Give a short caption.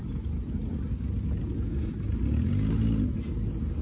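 Dune buggy engine running under way across sand, with a rumble of driving noise. The engine pitch holds steady early on.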